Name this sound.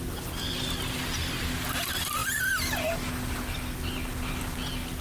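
animal call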